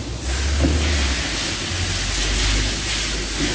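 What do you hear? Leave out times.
Duplex Jet Vac Ultima steam cleaner hissing at its head as it is worked over a car bonnet, over a low steady hum from the machine.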